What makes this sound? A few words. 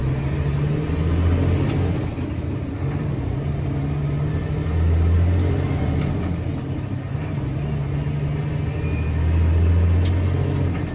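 truck engine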